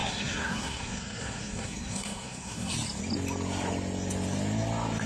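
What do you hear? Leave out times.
Low, drawn-out animal calls.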